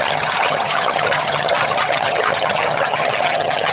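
Water trickling steadily, dotted with many small drips and splashes.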